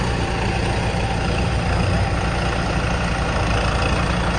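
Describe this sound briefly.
Kubota tractor diesel engine running steadily at low revs, with no revving up.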